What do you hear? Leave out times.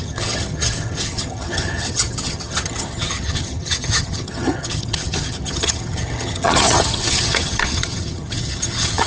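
Silicon carbide grit being sprinkled from a plastic bag and pressed by hand into wet epoxy on a pistol grip: quiet gritty rustling and scraping.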